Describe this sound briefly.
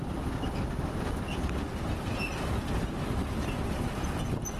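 Potato sorting and loading conveyors running steadily, with the potatoes tumbling and rolling along the belts.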